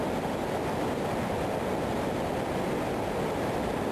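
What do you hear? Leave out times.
Steady, loud rush of whitewater crashing over boulders in a mountain creek.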